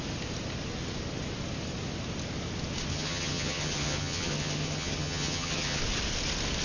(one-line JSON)
{"title": "Warren Landing Rd, Garrison, NY, USA - Wind over the Tidal Marsh", "date": "2020-02-29 15:00:00", "description": "Recording made overlooking the Hudson River tidal marsh part of the Constitution Marsh Audubon Center and Sanctuary.\nSounds of dry leaves rustling in the wind, and the sound of a distant the Amtrak train horn.\nThis tidal marsh is a vital natural habitat for many species of wildlife and is a significant coastal fish habitat and a New York State bird conservation area.", "latitude": "41.40", "longitude": "-73.94", "altitude": "5", "timezone": "America/New_York"}